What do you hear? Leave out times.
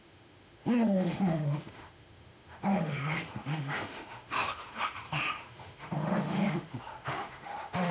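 A dog growls playfully in repeated short bursts as it rolls and rubs itself on its back in a post-bath frenzy.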